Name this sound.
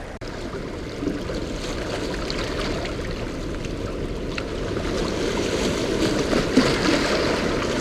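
rushing water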